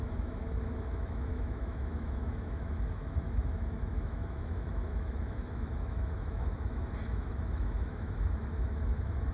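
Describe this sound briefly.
Steady low rumble with a constant machinery hum from a docked cruise ferry and idling cars queued to board.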